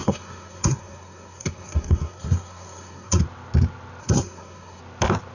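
Keys tapped on a computer keyboard: about a dozen sharp clicks at irregular spacing, some in quick pairs, like slow, hesitant typing.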